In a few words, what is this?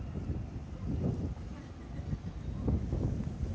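wind noise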